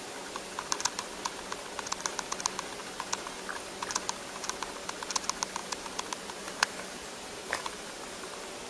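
Clusters of faint, quick little clicks and ticks, in irregular runs, over a low steady hum. One sharper click stands out about six and a half seconds in.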